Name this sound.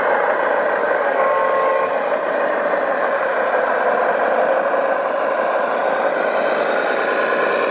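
RC vehicle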